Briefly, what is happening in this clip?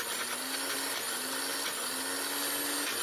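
Magic Bullet blender motor running as it grinds corn kernels into thick cachapa batter.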